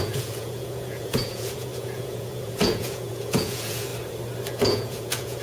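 A deck of playing cards being cut by hand, with packets set down on a felt table: a handful of light taps and clicks, spaced about a second apart.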